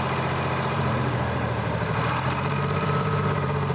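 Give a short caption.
Detroit Diesel 6-71 two-stroke six-cylinder diesel engine fired by a spring starter.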